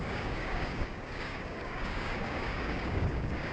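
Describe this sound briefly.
Airflow rushing and buffeting over the microphone of a camera mounted on a radio-controlled model plane in flight.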